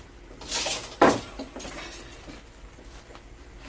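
Wooden kitchenware being handled around a tub of cooked rice and a lidded pot: a short hissing scrape, then a sharp wooden knock a little over a second in, followed by a few lighter knocks.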